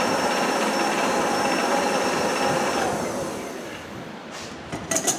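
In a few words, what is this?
anvil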